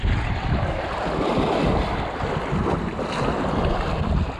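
Wind buffeting the microphone, over river water lapping and splashing against a rocky shore.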